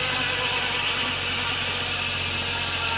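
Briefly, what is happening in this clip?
Tractor-driven circular saw ripping a long wooden plank: a loud, steady high whine of the blade cutting through the timber.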